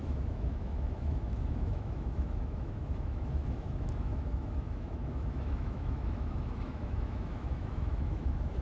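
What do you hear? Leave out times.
2008 Blue Bird school bus cruising at freeway speed, heard from inside the cabin.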